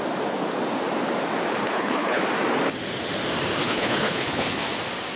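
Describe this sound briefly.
Ocean surf breaking and washing up a sandy beach, a steady rush of waves.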